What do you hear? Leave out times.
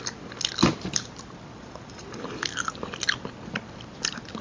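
Close-miked chewing and biting of rotisserie chicken: a stream of irregular wet mouth clicks, smacks and crunches.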